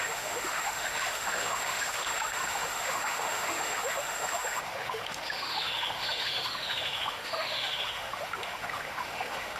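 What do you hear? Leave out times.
Shallow stream running over rocks, a steady trickling wash of water.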